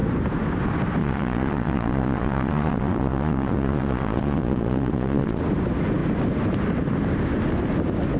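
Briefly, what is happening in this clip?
Steady loud wind noise buffeting the microphone over a low rumble, unchanging throughout.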